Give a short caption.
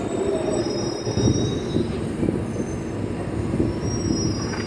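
London Underground 1996 Stock train slowing to a stop.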